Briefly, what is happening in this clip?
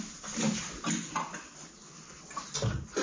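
Hydraulic oil poured from a plastic bucket into a loader's hydraulic tank.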